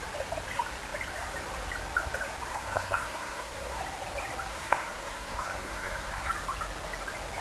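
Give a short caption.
Shallow stream water trickling over stones, with many small scattered drips and plinks.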